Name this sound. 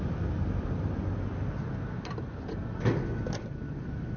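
fuel nozzle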